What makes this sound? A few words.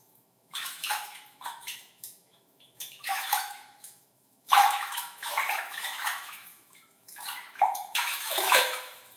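water splashing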